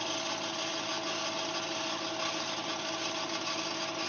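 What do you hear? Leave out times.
Steady mechanical running of a home-movie film projector.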